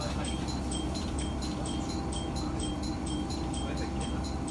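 A level-crossing warning bell ringing over and over, about two and a half strikes a second. Under it is the steady rumble of the MR-600 diesel railcar.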